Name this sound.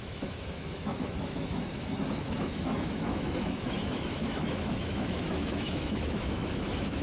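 freight train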